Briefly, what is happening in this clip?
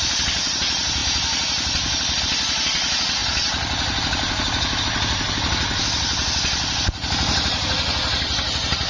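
Stationary single-cylinder diesel engine running steadily, driving a homemade table circular saw ripping a mahogany log, with the blade's cutting hiss swelling and easing as the timber is pushed through.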